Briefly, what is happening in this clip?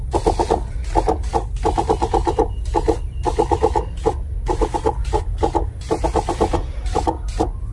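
Backpack crop sprayer's small pump running, a rapid steady pulsing buzz, while fungicide is sprayed onto plants.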